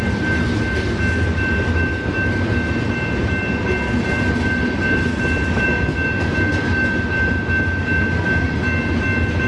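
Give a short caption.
Freight cars of a CN train, covered hoppers and tank cars, rolling steadily past at a grade crossing: a continuous rumble of steel wheels on rail. The crossing's warning bell rings over it in a steady high tone.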